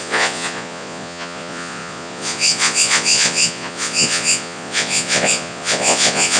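A rubber-bulb air blower (an alcohol ink blower tool) squeezed over and over, giving soft, short puffs of hissing air several times a second. The puffs come in runs starting about two seconds in.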